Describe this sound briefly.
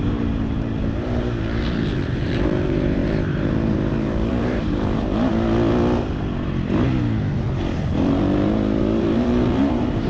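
Motocross bike engine under hard riding.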